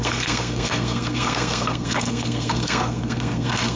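Pages of a large picture book being turned and pressed flat by hand: a series of faint, irregular paper rustles and flicks.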